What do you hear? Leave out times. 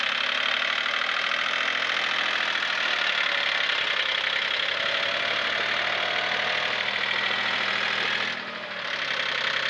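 2007 Jinma 284 tractor's diesel engine running steadily as the tractor drives.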